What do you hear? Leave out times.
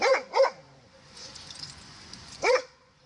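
Doberman barking in loud, sharp barks, singly or in quick runs of two or three.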